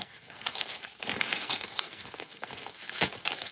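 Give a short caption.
Crinkling and rustling of a package of allulose sweetener being handled as a quarter cup is scooped out, with irregular small clicks and scrapes.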